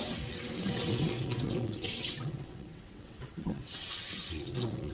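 Tap water running into a sink. The stream thins out about two seconds in and runs full again about three and a half seconds in.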